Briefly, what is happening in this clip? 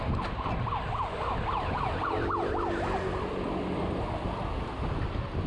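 A siren yelping.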